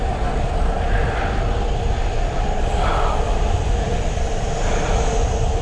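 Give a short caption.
Wind rushing over the microphone and tyre noise from a Brompton folding bike coasting fast downhill, with a steady two-note whine over the rumble.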